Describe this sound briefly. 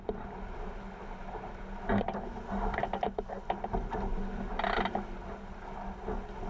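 A 49er skiff sailing fast: water rushing and splashing along the hull, with frequent short knocks and rattles from the boat's fittings.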